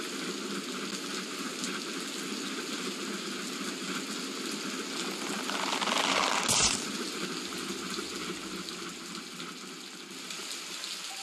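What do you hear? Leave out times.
Steady rain falling.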